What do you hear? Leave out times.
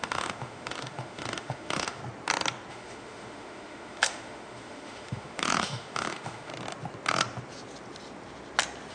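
Clicks and ratcheting from a reusable 35mm film camera in its clear plastic hard case, as the film-advance wheel is wound and the shutter button pressed to bring the frame counter to 1. The clicks come in irregular clusters.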